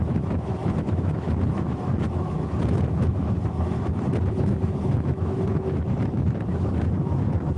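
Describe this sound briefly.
Indian Railways passenger train running at speed, heard from the side of the moving coach: a steady rumble and rattle of wheels on the track with scattered clicks, and wind buffeting the microphone.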